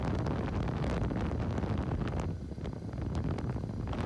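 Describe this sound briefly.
Honda CB250R single-cylinder motorcycle riding in traffic.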